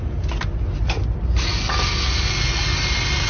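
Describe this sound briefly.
Shop towel rubbing and wiping around the inside of a semi-truck wheel hub's bearing bore, with a few light metallic clicks over a low background rumble.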